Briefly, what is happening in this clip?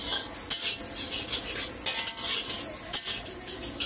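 Metal ladle scraping and clanking rapidly against a large black wok as fried rice is stirred and tossed, over a steady sizzle of frying. The wok gives a brief metallic ring now and then.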